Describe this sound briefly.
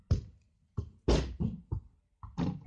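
A football being kicked and thudding off the ground and goal.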